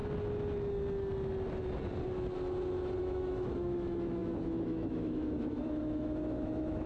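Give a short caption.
Yamaha R6 sport bike's inline-four engine held at high revs.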